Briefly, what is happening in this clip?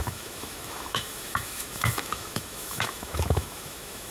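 Scattered light clicks and short rustles of gloved hands working at a spruce trunk.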